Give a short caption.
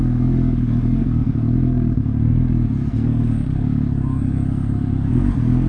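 Suzuki GSX-S1000's inline-four engine running at a steady speed while cruising, an even low drone that holds one pitch with no gear changes.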